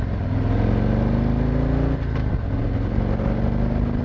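Harley-Davidson Street Glide's V-twin engine pulling hard as the motorcycle accelerates. The revs climb, dip at a gear change about two seconds in, then climb again.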